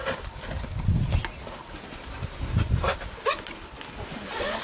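Cheetah vocalising at close range: low rumbling sounds about a second in and again near three seconds, and one short, sharp, high call at about three and a half seconds.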